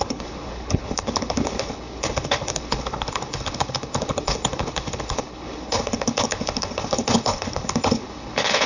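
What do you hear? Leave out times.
Typing on laptop keyboards, the keys clicking in quick irregular runs: first the Dell XPS 17 9700's keyboard.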